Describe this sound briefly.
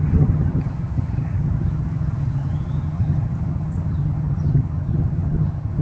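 Wind rumbling unevenly on the microphone, with many small irregular low thumps.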